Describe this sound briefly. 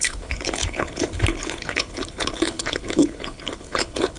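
Close-miked chewing of spicy boneless chicken feet, a steady run of crunchy, chewy clicks and wet mouth sounds.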